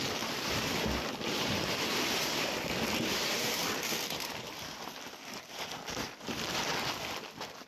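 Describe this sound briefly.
Wheat grain poured from a crinkling plastic sack into a steel hopper: the sack rustles and crackles over the hiss of grain sliding in, in uneven surges.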